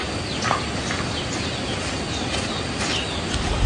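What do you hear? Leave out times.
Near quiet.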